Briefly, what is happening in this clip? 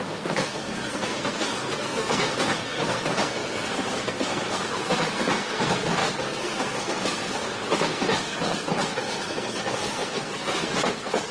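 Freight cars rolling across a short steel railroad bridge: a steady rumble of wheels on rail with an uneven run of sharp clicks as the wheels pass over the rail joints.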